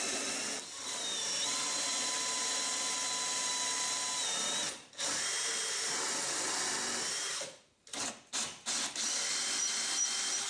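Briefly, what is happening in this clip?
Hand-held power drill in a drill guide boring a flat-bottomed recess with a Forstner bit into birch plywood, the motor running steadily under load with its pitch shifting as it cuts.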